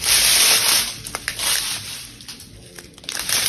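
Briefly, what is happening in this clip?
Plastic diamond-painting drill bags crinkling as a strip of them is handled, in two spells of rustling.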